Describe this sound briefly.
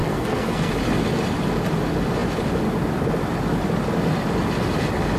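Steady rumble of a car driving on a snow-covered road, with engine and tyre noise heard from inside the cabin.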